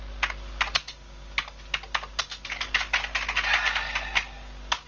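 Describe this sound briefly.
Typing on a beige PC keyboard.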